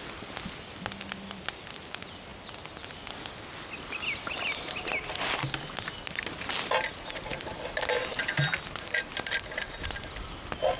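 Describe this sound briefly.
Twig fire crackling in a small folding titanium wood stove, with many irregular sharp snaps, while birds sing now and then.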